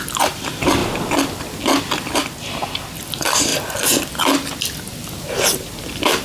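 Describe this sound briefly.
A person chewing and crunching food close to the microphone.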